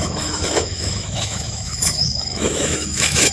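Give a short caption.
Two short, loud macaque calls.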